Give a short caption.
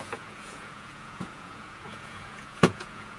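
A few separate clicks and knocks from kitchen scissors cutting bean sprouts over a stainless steel bowl.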